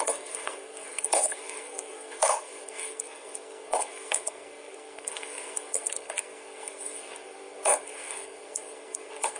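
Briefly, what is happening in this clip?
Typing on a computer keyboard: irregular keystrokes with a few louder key presses, over a faint steady hum.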